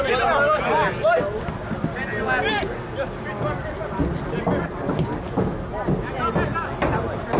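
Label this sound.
voices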